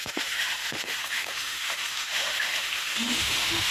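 Steady rain falling: an even hiss with scattered drops tapping sharply.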